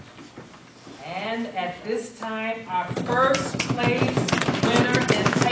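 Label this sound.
applause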